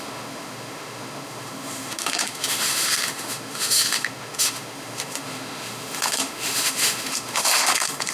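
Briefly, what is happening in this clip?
Pokémon trading cards being handled and slid over one another: a few soft flicks and scrapes.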